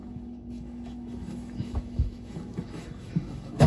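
Handling noise: a few soft knocks and rustles, then one loud bump just before the end, over a steady low hum that fades out about two seconds in.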